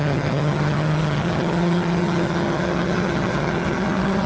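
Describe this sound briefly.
Onboard sound of a vehicle driving at speed: its engine runs at a mostly steady pitch under heavy wind noise.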